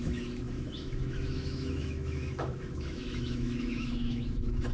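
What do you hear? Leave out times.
A steady low hum.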